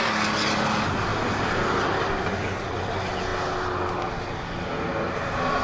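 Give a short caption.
A Ford Ranger race truck passes on the oval at speed.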